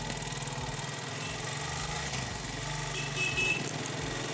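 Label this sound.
motorcycle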